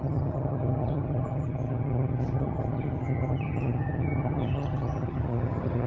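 Boeing 777 jet airliner passing overhead at altitude: a steady low engine rumble with faint steady whining tones above it. A few faint chirps come in the middle.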